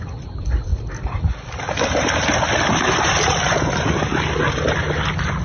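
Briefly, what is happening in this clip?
A Labrador retriever moving about.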